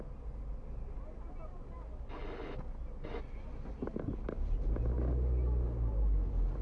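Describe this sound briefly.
Car engine and road rumble heard inside the cabin while driving in town traffic.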